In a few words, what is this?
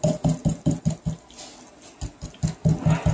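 tapping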